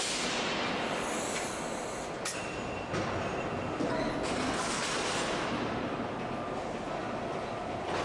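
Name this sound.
beam engine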